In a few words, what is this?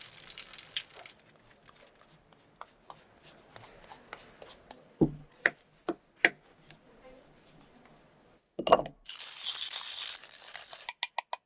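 food preparation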